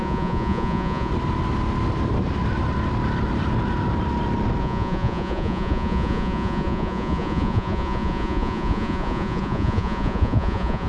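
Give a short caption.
Sodi rental go-kart being driven at speed around a track: a steady, loud run of motor noise and rushing air, with a thin whine that rises and falls as the kart speeds up and slows for the corners.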